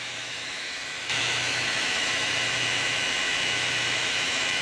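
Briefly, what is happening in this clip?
Volvo FM370 truck's power take-off making an abnormal steady whirring noise over a low hum while switched on but failing to engage.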